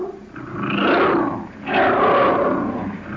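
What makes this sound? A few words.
dog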